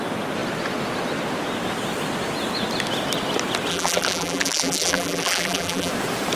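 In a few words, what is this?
rustling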